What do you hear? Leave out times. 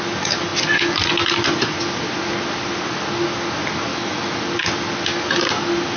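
Scattered clicks of a computer keyboard and mouse, heard over a faint steady hum.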